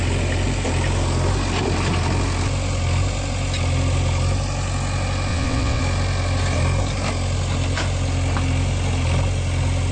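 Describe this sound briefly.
JCB 3DX backhoe loader's diesel engine running steadily at an even pitch, with a few sharp knocks and clanks scattered through.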